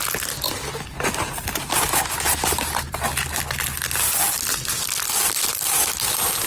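Plastic bag and cardboard box crinkling and rustling as they are handled and pulled apart, with irregular small clicks and a sharper snap just before the end.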